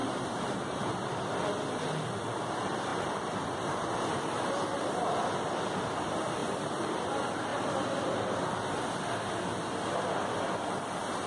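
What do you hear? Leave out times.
Air-resistance rowing machine's flywheel fan whooshing steadily as an athlete rows hard.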